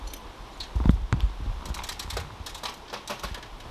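Irregular clicks and knocks, with one heavier thump about half a second in.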